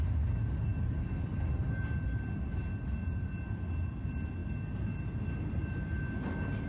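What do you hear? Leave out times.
Freight train of double-stack container cars and trailer flatcars rolling steadily past at close range, with a continuous rumble and scattered clicks of wheels over the rail. A steady high-pitched tone runs throughout.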